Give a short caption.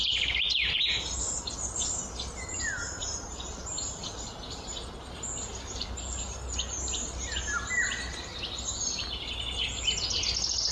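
Songbird singing.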